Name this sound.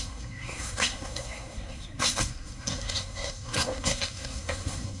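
knocking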